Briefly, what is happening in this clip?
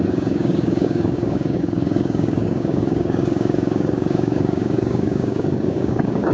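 Motor vehicle engine running at a steady speed while travelling, a continuous low drone that stays even throughout.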